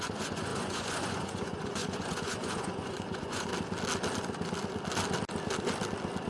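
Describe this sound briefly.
A rail vehicle's engine runs steadily as it travels along the track, over a constant rattle and clatter of wheels on rail.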